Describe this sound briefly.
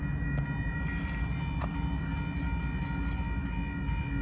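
Road traffic rumbling.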